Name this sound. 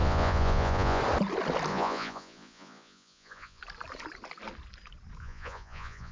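water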